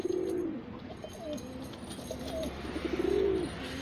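Domestic pigeons cooing: a long rolling coo at the start, shorter coos in between, and another long coo about three seconds in.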